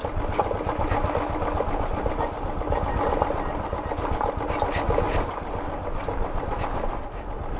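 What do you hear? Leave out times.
Royal Enfield 350's single-cylinder engine running at low, steady revs on a rough, rocky off-road track.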